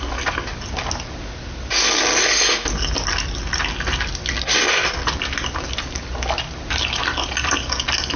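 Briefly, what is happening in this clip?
A person slurping and chewing instant jjajang noodles (Chapagetti in black bean sauce), with four loud slurps spread through.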